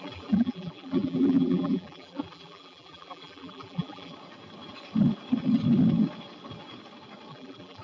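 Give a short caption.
Flexwing microlight trike's engine and pusher propeller droning steadily in cruise flight, with a constant high whine.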